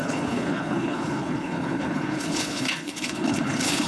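Traeger Ironwood 885 pellet grill running hot with its lid open: a steady low rushing hum from its fan and fire. A single sharp click comes near three seconds in.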